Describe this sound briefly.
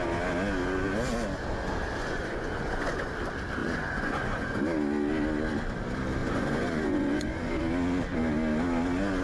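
Dirt bike engine ridden hard around a motocross track, heard from on board: the revs climb and drop over and over as the rider accelerates and shifts, over a steady rushing noise.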